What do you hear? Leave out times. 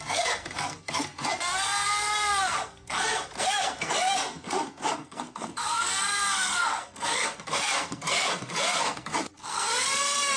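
Corded electric drill driving screws into the top panel of a wooden subwoofer cabinet, the motor whining up and falling away in short trigger pulls, over and over.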